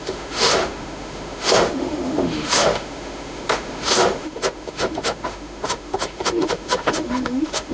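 Kitchen knife slicing a green bell pepper into strips on a cutting board: a few separate cuts, then quicker strokes, about four a second, in the second half.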